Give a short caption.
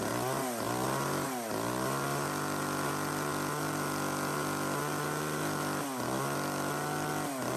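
Komatsu G300 small two-stroke engine being pull-started.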